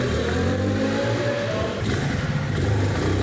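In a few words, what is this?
motorcycle engine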